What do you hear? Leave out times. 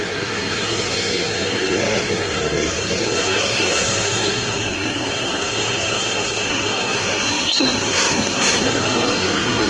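An engine running steadily in the background, its hum slowly growing louder.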